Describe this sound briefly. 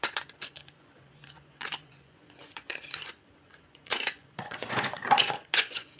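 Hard plastic toy kitchen pieces (pots, plates, utensils and toy fruit) clicking and clattering as they are picked up, knocked together and set down on a table. The clicks and knocks come in irregular clusters with a few short lulls.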